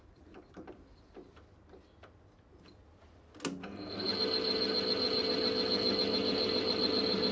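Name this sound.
drill press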